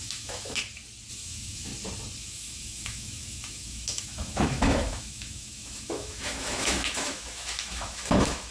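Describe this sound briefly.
Mustard seeds and black gram frying in hot sesame oil in a stainless steel wok: a low sizzle with irregular sharp pops and crackles as the mustard seeds burst.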